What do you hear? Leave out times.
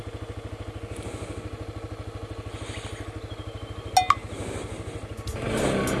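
Suzuki GSX-S125's single-cylinder four-stroke engine idling with an even low pulse.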